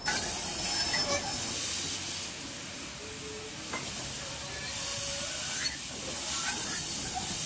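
Small industrial saddle tank steam locomotive hissing steam in repeated surges from low at its front, from the cylinders, as it moves slowly with goods wagons, with a few short knocks.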